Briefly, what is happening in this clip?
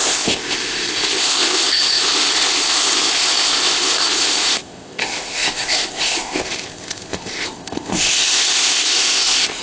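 Worcestershire-sauce-coated pankatsu (bread cutlet) sizzling on a hot iron griddle while metal spatulas turn and lift it, scraping and clicking on the plate. The sizzle comes in two stretches.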